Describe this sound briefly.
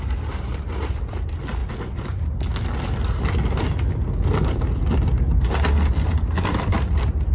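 Rustling, crinkling and scraping as bags and an IKEA Alex drawer unit are pushed into the cargo area of a car.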